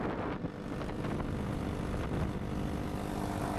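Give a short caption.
Honda 50cc four-stroke engine on a motorized bicycle running steadily while under way.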